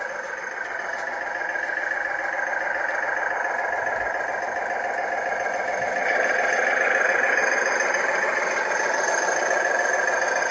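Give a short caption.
Class 37 'growler' diesel sound from the model's sound card, playing through the onboard speaker of a radio-controlled Piko DB218 G-scale locomotive as it runs. The engine note builds up as if under power.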